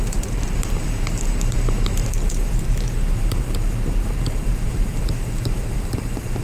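Light, irregular clicks and taps of a stylus on a tablet screen while words are handwritten, over a steady low hum.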